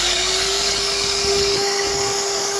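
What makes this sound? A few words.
CNC router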